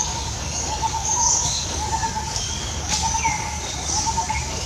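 Outdoor woodland ambience: scattered bird chirps over a steady high-pitched hum.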